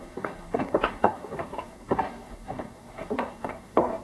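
A run of irregular knocks and thumps, two or three a second, the loudest right at the start and about three and a half seconds in.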